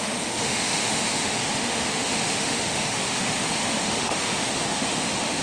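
Steady outdoor hiss with no pitch or rhythm, and one short click about three and a half seconds in.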